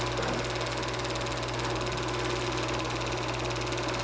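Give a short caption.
Super 8 film projector running: a steady motor hum and whir with hiss that stays unchanged throughout.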